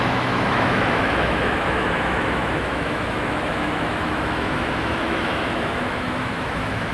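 Road traffic: cars driving past close by, with engine and tyre noise. It is loudest in the first couple of seconds and eases off a little after.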